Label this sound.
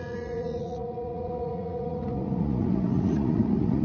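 woodworking machine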